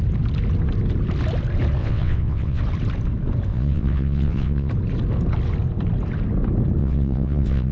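Wind buffeting the microphone, with water splashing and lapping against a kayak hull.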